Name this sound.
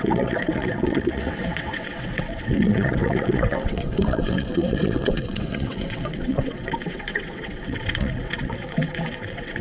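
water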